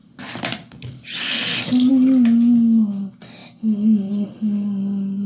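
Bathroom tap turned on: a brief rush of water, then a steady pitched hum from the running tap, breaking off twice before it stops.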